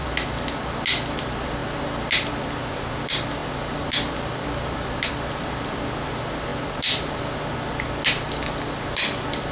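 Small sharp clicks, about seven at irregular spacing, as the parts of a small MP3 player with a metal back cover are handled and worked apart by hand, over a low steady hum.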